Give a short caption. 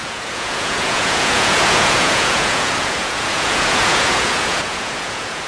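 Surf breaking and washing onto a beach.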